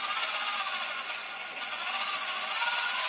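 Two small DC gear motors of a model car running steadily, with a whine that sags in pitch and level about halfway through and then climbs back as the speed knob is turned.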